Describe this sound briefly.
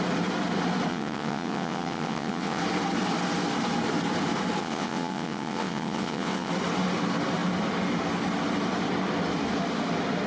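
500 Series Shinkansen (500 TYPE EVA) electric train moving slowly along the track by the platform: steady rolling and running noise with a faint whine that slowly rises in pitch.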